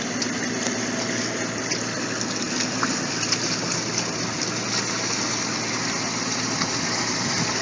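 Inboard diesel engine of a 36-foot Albin trawler yacht running steadily at slow speed as the boat motors past, a continuous low hum over an even wash of sound.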